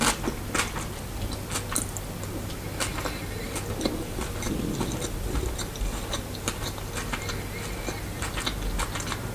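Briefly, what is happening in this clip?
Close-miked chewing of a mouthful of chopped raw salad: iceberg lettuce, red cabbage and peas in a creamy dressing.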